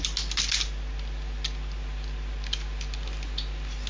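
Computer keyboard typing: a quick run of about half a dozen keystrokes in the first second, then a few faint, scattered clicks. A steady low hum runs underneath.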